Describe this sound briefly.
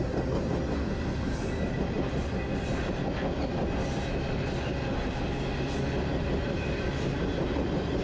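Freight train in motion, heard from aboard an intermodal well car: a steady, loud rumble and rattle of steel wheels running on rail, with occasional faint clicks.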